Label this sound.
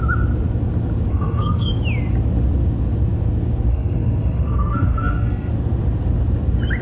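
bird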